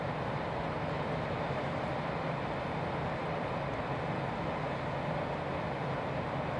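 Coal train being loaded as its wagons creep under a loading silo: a steady mechanical rush of the loading and the moving train, with a low hum underneath.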